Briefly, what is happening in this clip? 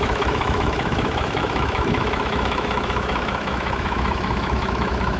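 Iveco 137.17 truck's diesel engine idling steadily.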